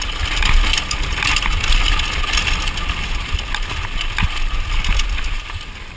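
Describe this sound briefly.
Mountain bike riding fast down a dirt singletrack: wind rumbling on the microphone, tyres crunching over dirt, and the bike's chain and frame rattling and knocking over bumps.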